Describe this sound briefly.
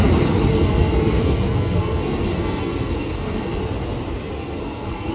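Keikyu 1000 series train, set 1033 with the 'Doremi' inverter, passing through a station at speed.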